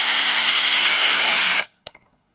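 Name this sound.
cordless drill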